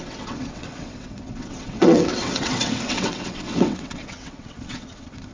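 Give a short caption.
Small pine-wood fire crackling in a metal tent stove with its door open, faint scattered ticks and snaps.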